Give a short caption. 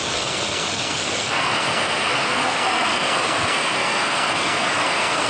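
Heavy rain pouring down in a steady hiss.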